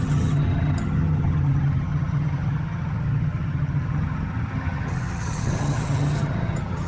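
Small air compressor running with a steady hum while an airbrush sprays paint in hissing bursts: one at the start, another about five seconds in, and a third near the end.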